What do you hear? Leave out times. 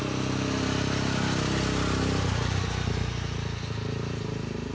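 KTM 450cc single-cylinder four-stroke dirt bike engine in a Porsche 911 Power Wheels kart, revving hard as the kart drives up and past.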